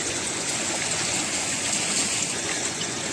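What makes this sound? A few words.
seawater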